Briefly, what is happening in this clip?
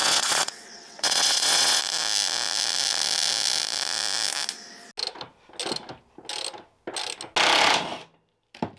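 Electric belt file grinding the sheet-metal edge of a cut-down door, its motor whining.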